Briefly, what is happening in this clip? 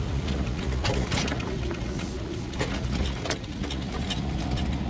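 Car engine and tyre noise heard from inside the cabin while driving, the engine note rising and falling several times as the car speeds up and slows.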